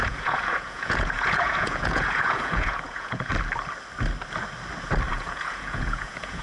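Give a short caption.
Whitewater rushing and splashing around a canoe running a rapid, with paddle strokes and short knocks and splashes against the hull.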